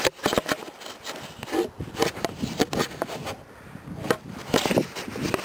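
Handling noise right on the camera's microphone: irregular, scratchy rubbing and scraping as something is pressed and moved against the camera.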